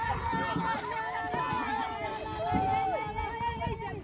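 Several voices of soccer players and onlookers calling and shouting across the pitch, over a steady held tone.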